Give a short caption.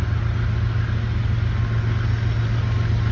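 BNSF freight train's diesel locomotives approaching and drawing alongside, a steady low engine drone growing louder as the units come close.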